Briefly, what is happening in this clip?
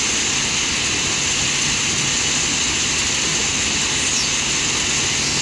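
Wheel loader's diesel engine running as it works, over a loud, steady mechanical noise from the crushing yard's machinery.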